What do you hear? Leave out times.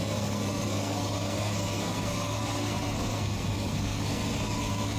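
Deutz-Fahr M650 tractor engine running steadily under load as it pulls a Pöttinger Combiline loader wagon picking up windrowed hay. The engine gives a deep, even hum over a wide rushing noise.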